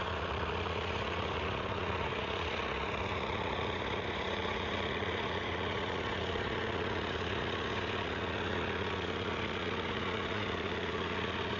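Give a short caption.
Large farm tractor engine running steadily while pulling a cultivator through a field.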